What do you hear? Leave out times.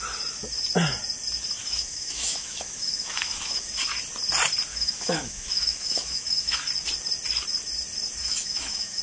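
Crickets chirping in a steady, high, pulsing trill, with footsteps rustling on dry leaves and scattered small clicks.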